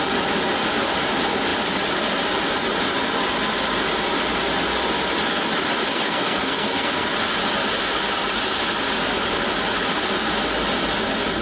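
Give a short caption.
Handheld gas blowtorch burning steadily, a continuous hissing rush, as its flame heats a wet copper pipe joint for soldering with water still running through the pipe.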